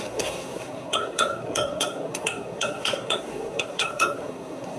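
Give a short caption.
Rapid light clinks and ticks, some with short ringing notes at the same pitch, over a steady hum.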